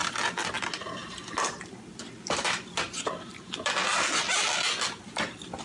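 Close-miked chewing of crunchy water chestnut: irregular crisp crunches and wet mouth sounds, with a sharper crunch a little over a second in and a denser run of chewing around five seconds.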